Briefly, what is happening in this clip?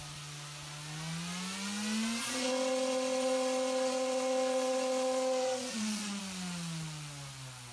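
OMPHOBBIES M2 mini RC helicopter's electric motor and main rotor spinning at zero pitch, giving a steady whine.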